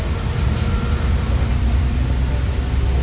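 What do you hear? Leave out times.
Alexander Dennis Enviro400 double-decker bus driving, heard from inside the passenger saloon.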